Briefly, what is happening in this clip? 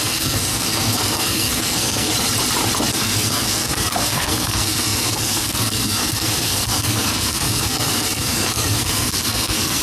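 Steady sizzle and bubbling of chicken frying in hot oil on the stove, with a few sharp snips and plastic crinkles as scissors cut open a bag of shredded cheese.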